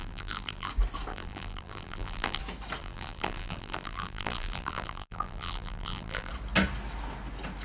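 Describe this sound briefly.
Close-miked eating sounds: bites into and chewing of a purple frozen treat, irregular sharp crunches and crackles scattered throughout, over a steady low hum.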